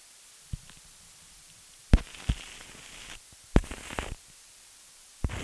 Knjižnica Franceta Bevka, Nova Gorica, Slovenija - Zvoki notranje knjižnične ograje poleg stopnic
A recording of a stair fence.
Recorded with my friends homemade contact microphone and Sony PCM-M10.